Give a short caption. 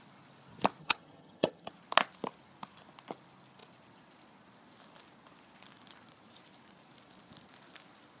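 High-heeled, studded lug-sole boots stepping slowly on grass and a concrete path: scattered soft crackles and crinkles under the soles.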